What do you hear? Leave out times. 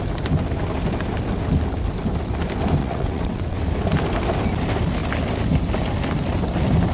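Heavy rain pouring down in strong wind, with a low rumble underneath.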